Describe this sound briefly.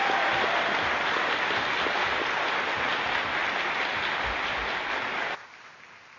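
Audience applauding in a gymnasium.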